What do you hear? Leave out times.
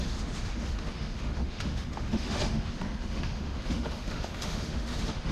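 Mountain bike riding slowly over a dry dirt singletrack, picked up by a handlebar-mounted camera: a steady low rumble of wind and vibration on the microphone, with scattered clicks and crackles from the tyres on leaves, twigs and stones.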